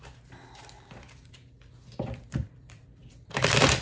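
A deck of tarot cards being handled and shuffled by hand: faint card clicks and soft knocks, then a loud, quick rustle of shuffled cards near the end.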